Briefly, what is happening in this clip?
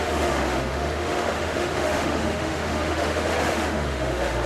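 Truck-mounted pressure digger drilling into rocky ground: its engine runs steadily under load with a low hum that dips briefly now and then, while the auger grinds through rock and spoil, with scattered sharp knocks.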